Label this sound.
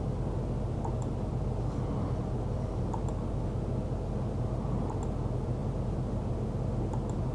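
computer mouse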